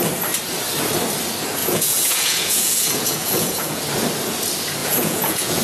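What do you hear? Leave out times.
Hinge-factory machinery running: the continuous rapid metallic clatter of a stamping press and an automatic hinge assembly machine.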